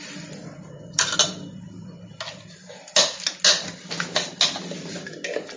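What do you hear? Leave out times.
Silicone spatula and stainless-steel mixer-grinder jar knocking and clicking as spinach paste is scraped from the jar into a kadai.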